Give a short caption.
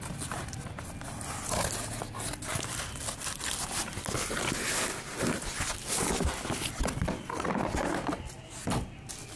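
Product packaging being handled and opened by hand: a cardboard box shifted and opened with scattered clicks and taps.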